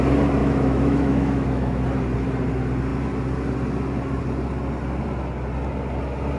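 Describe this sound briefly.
ACE AX-124 backhoe loader's diesel engine running under working load while the machine grades loose soil, a steady engine note whose pitch shifts now and then with the revs.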